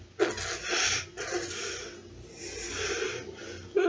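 Stifled laughter: a few sharp, hissing bursts of breath through the nose, with a muffled hum, from a boy holding liquid in his mouth with his lips shut to keep from laughing.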